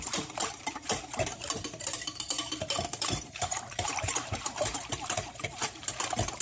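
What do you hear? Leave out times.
Dense, irregular scraping and clicking as crab paste is worked through a kitchen strainer to hold back the crab shells.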